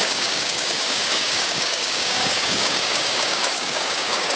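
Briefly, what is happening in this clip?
Bicycle rattling and jolting down rough stone steps and paths, with wind rushing over the microphone: a dense, steady noise full of small clattering clicks.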